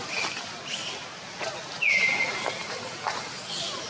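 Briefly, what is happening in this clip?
Outdoor tree-canopy ambience of animal calls.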